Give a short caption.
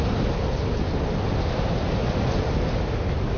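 Car driving along: steady road and wind noise.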